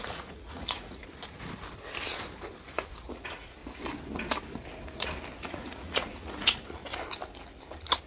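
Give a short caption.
Close-up mouth sounds of a man eating pork curry and rice by hand: wet chewing, biting and lip smacking, with many short sharp clicks.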